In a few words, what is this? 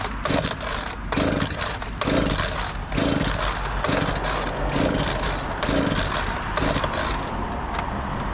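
road traffic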